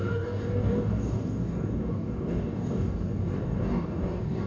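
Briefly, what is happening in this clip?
SEPTA Kawasaki light-rail trolley running on street track: a steady motor hum with wheel and rail noise throughout.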